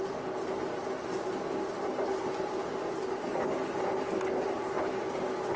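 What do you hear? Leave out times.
Motorized No. 32 meat grinder, belt-driven by an electric motor, switching on and running with a steady hum while grinding cubed pork shoulder.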